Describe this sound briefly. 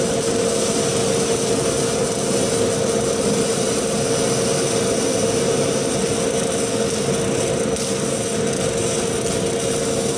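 PS 150 fume extractor's 1.5 HP blower running steadily, drawing air through its fume arm, a constant drone with a steady mid-pitched whine. Over it, the hiss and crackle of CO2 MIG welding.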